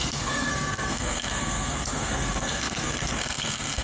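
Besan-battered spinach leaf (palak pakoda) deep-frying in hot oil: a steady sizzle with many small crackling pops, which come more often in the second half.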